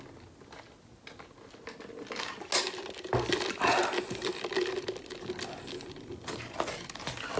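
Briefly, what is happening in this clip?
A person eating close to the microphone: chewing and biting into a KFC Zinger crispy fried chicken sandwich, with coleslaw.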